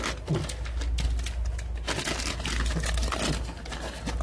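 Thin black plastic blind bag from a Funko Mystery Mini crinkling as fingers handle it, in irregular bursts.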